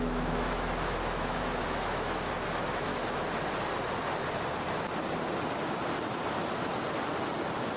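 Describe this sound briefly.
Fast mountain creek rushing in whitewater over rocks and a log jam.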